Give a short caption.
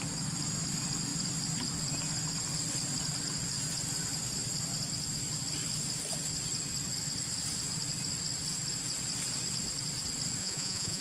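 Steady high-pitched drone of insects, two unchanging tones, over a low rumble of background noise.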